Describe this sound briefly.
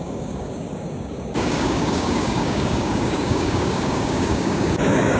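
Ocean surf breaking and washing over rocks.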